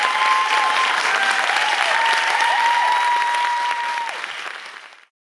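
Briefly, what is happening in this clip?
Audience applauding and cheering, with long high-pitched calls held over the clapping.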